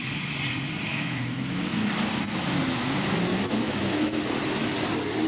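Pickup truck engine revving under load as it tows a fifth-wheel camper through deep mud and water, its pitch rising and falling, over the wash and splatter of mud and water thrown up by the tyres.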